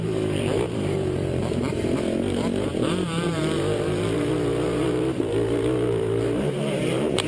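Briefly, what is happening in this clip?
Honda race quad's engine revving hard and dropping off again and again as the rider accelerates out of turns and backs off into them, heard close up from the rider's helmet camera.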